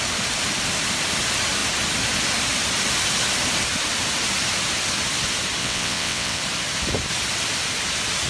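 Hurricane wind and driving rain: a steady, dense rushing noise, with one short louder gust-like thump about seven seconds in.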